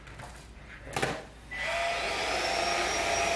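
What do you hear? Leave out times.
New cordless stick vacuum starting up after a couple of clicks: its motor whine rises quickly to a steady high pitch over a rush of suction noise.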